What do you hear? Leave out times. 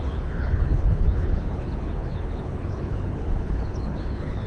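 Outdoor ambience: wind rumbling on the microphone, swelling now and then, with birds calling here and there.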